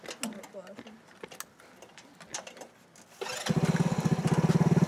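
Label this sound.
go-kart engine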